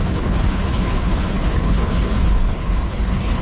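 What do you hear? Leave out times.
Fujikyuko Line electric train running, a steady rumble of wheels and running gear from on board.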